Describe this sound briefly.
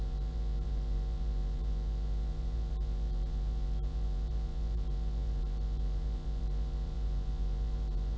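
Steady low electrical mains hum with a constant hiss from the sound system; nothing else happens.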